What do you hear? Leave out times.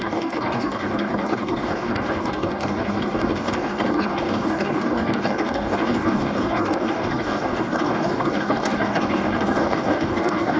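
Domestic sewing machine running steadily while free-motion quilting, the needle stitching rapidly through the quilt.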